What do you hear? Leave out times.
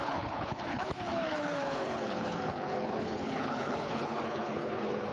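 Sports car engines on a race track.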